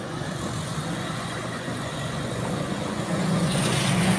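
Road traffic: a vehicle engine running with a low hum, growing louder near the end as a vehicle draws closer.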